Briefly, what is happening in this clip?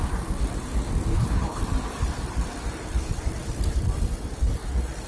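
Wind buffeting a phone's microphone on a moving bicycle: an uneven low rumble that rises and falls.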